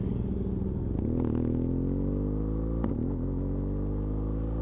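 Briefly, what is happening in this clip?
BMW R1200GS LC Adventure's boxer-twin engine running steadily while riding downhill.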